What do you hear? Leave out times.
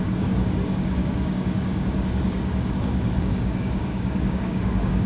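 Inside the cabin of an Embraer 170 taxiing, its General Electric CF34 turbofans at low taxi thrust.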